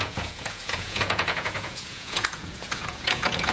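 Rapid knocking and rattling on a wood-framed glass door, in several quick bursts, over a low rumble of camera handling.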